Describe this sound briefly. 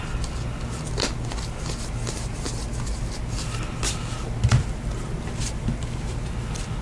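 Baseball trading cards being flipped through and slid past one another by hand, a soft rustle of card stock over a steady low hum. There are three sharp clicks.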